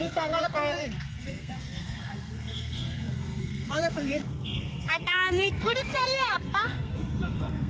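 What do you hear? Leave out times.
Steady low rumble of a car driving, heard from inside the cabin, with high voices, a young child's among them, calling out at intervals.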